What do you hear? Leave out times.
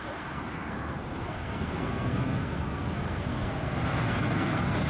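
Airbus A320-214's CFM56 turbofan engines on the landing rollout.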